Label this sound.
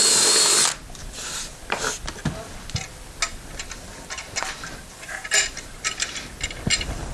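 drill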